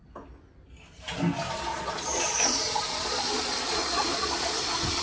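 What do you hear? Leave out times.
Toilet flushing.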